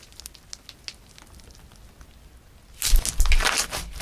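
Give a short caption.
Crunchy slime packed with foam beads being squeezed, pressed and stretched by hand: a dense crackling and popping, with three louder bursts of crunching.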